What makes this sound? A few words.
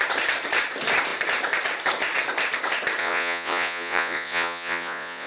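applause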